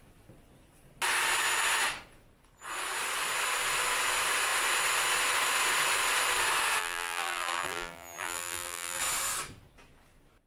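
Electric drill boring a locating-pin hole into a motorcycle handlebar through insulation tape. First comes a short burst, then a run of about five seconds ending in a sharp click, then one last short run.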